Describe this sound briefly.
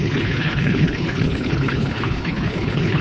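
Pot of chicken noodle soup simmering uncovered on low heat: a steady bubbling hiss with many small pops, over a steady low hum.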